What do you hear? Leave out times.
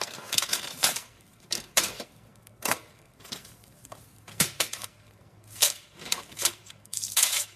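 Plastic stretch wrap crinkling and tearing in irregular bursts as it is cut and pulled off a wrapped rack server, with sharp metallic clacks of steel rack rails being handled and set down.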